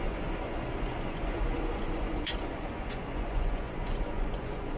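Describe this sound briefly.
Steady road noise of a car driving on an asphalt road, heard inside the cabin.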